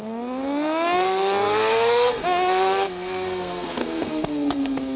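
Racing motorcycle engine accelerating hard off the start. The revs climb steadily for about two seconds, drop sharply at an upshift, hold, then fall away near the end.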